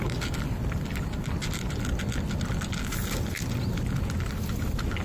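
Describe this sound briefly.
Cats crunching dry kibble: a run of small, irregular crackling clicks.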